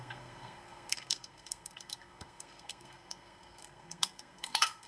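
Light, scattered clicks and ticks of plastic squeeze bottles being handled and squeezed as sauce and mayonnaise are drizzled over takoyaki. A louder quick cluster of clicks comes near the end.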